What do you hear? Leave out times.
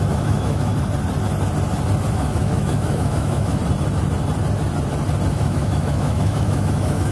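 A boat's engine running with a steady low drone, heard from on board.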